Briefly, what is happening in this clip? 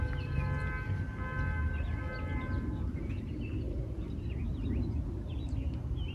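Outdoor ambience: birds chirping and calling over a steady low rumble.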